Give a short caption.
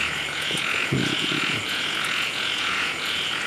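Frogs calling at night in a dense, steady chorus of rapid pulsing calls.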